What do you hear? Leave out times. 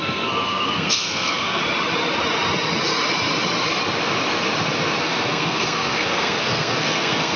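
Mumbai Metro Line 3 train pulling away, its traction motors whining in tones that climb in pitch over wheel-on-rail running noise.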